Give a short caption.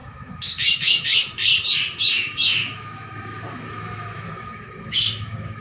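Harsh bird calls: two single calls.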